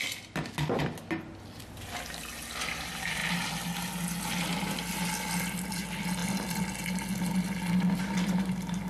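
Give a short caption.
Blended spinach and water poured in a stream into a large glass jar, splashing as the jar fills.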